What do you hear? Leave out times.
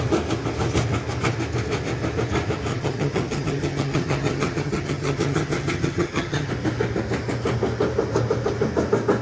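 Excavator crusher bucket grinding stone, a fast continuous rattling clatter of rock being crushed as gravel pours out, over the Kobelco excavator's diesel engine running under load.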